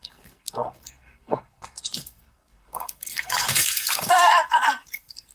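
A few short crunching bites on ice frozen in a plastic bottle. Then, from about halfway in, a longer, loud crackle of the bottle's thin plastic as it is squeezed and twisted to push the ice block out.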